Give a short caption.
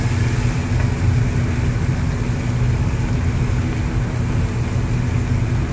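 Onion-tomato masala sizzling in an aluminium pressure cooker while a wooden spoon stirs it.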